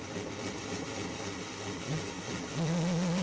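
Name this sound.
race car engine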